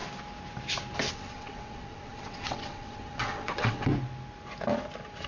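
Oracle cards being handled and a card drawn from the deck: soft, scattered card taps and slides, a few a second at most, with a faint steady tone underneath.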